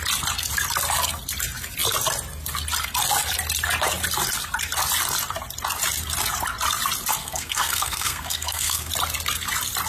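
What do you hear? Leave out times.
Water splashing and sloshing in a sink as hands rub and rinse a baby monkey, with irregular drips and splashes over a steady low hum.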